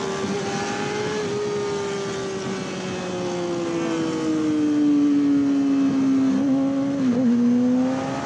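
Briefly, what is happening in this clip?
Yamaha YZF-R6 sport bike's inline-four engine running at high revs as the bike is ridden hard through a series of bends, with wind rushing past.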